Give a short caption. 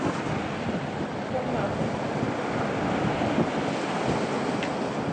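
Sea waves washing and breaking over a rocky shoreline, with wind buffeting the microphone.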